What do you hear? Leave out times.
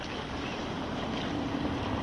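Steady rushing noise of wind and moving open water.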